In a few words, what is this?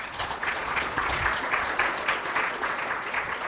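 applause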